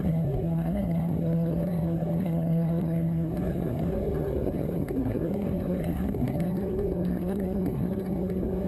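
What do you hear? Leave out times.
Renault Clio 172 Cup's 2.0-litre four-cylinder engine pulling hard through the gears at speed, heard from inside the cabin over loud road and tyre noise.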